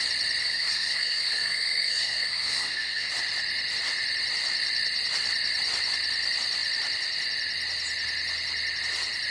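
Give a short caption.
Night chorus of crickets and other insects: several high, shrill tones held steady without a break.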